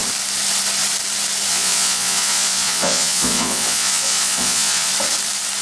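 Chopped onions and green chillies sizzling in oil in a non-stick frying pan, sautéed just until soft, with a spatula stirring and now and then knocking and scraping against the pan.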